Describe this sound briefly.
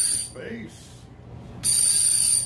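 Fishing reel boxes and plastic packaging being handled on a shop counter: scattered knocks, clicks and rustles, over a steady low hum.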